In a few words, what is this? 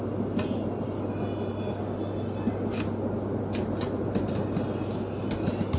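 typing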